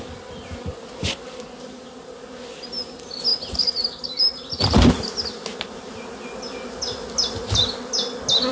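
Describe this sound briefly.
Honey bees buzzing steadily around a disturbed hive.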